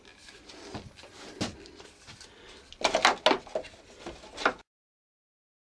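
Handling clatter of hard plastic vacuum-cleaner parts: scattered knocks and clicks, with a cluster of loud knocks about three seconds in, then the sound cuts off to dead silence a little before the end.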